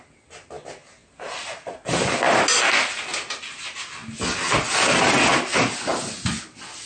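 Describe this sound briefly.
Non-woven wallpaper strip rustling and crackling against the wall as it is positioned and smoothed flat by hand, in irregular bursts.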